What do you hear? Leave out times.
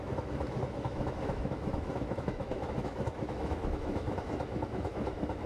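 R160 subway train running along the track, heard from the open end door between cars: a steady loud rumble of wheels on rail, dense with rapid clicking over the rail joints and rattling of the car-end gear.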